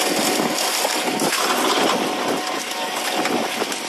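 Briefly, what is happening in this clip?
Cat 340 hydraulic excavator running while its grapple crushes and tears house debris, with irregular crunching and cracking of wood and sheet metal over a steady engine tone.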